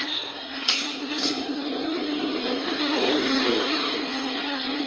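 A motor vehicle's engine running close by, swelling to its loudest a little past the middle and then easing off. Two sharp metal clinks come about a second in.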